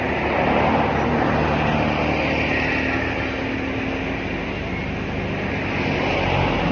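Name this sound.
vehicle engine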